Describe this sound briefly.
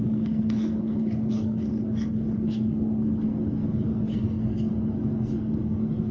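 Scissors snipping through black cardstock in short, irregular snips, over a steady low hum.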